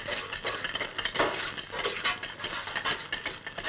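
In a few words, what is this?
fire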